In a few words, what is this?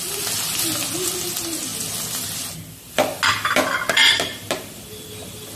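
frying onions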